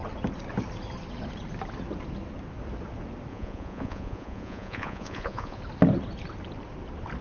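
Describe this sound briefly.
Canoe paddle strokes in calm floodwater: irregular dips, swishes and small splashes and drips, a few louder than the rest, over a steady low background noise.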